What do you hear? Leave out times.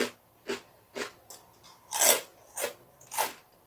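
Close-up crunching of crispy puffed snacks, honey twists and Cheetos, being bitten and chewed.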